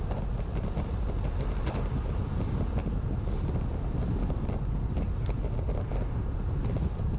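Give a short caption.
Wind buffeting a GoPro's microphone as it moves along the road on a bicycle: a steady, loud low rumble with a rushing hiss above it.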